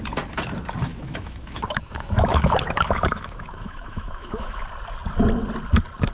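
Open-ocean water splashing and sloshing right at the microphone while a spearfisher swims at the surface, in irregular bursts that grow louder about two and a half seconds in and again near the end.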